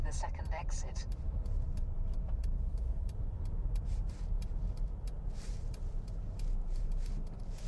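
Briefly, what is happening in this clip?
Steady low rumble of a car's engine and tyres heard from inside the cabin while driving on a wet road, with a few faint scattered clicks and rattles.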